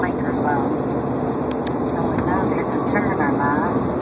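Steady road and engine noise inside a Kia's cabin at highway speed, a constant rumble with a low hum. Faint talk runs over it, and there are a couple of brief clicks a little under two seconds in.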